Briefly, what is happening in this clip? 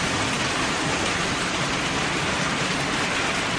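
Märklin HO model trains rolling on the layout's metal track: a steady, dense rattle of many small wheels on the rails that holds an even level throughout.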